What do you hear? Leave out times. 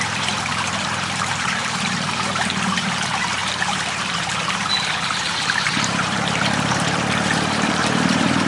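Shallow creek water running and trickling over rocks in a steady splashing rush.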